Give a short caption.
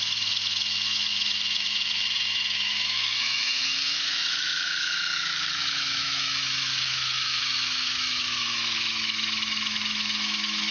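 Avid Flyer STOL ultralight's Rotax 532 two-stroke twin engine and propeller running at taxi power, a steady buzzing drone.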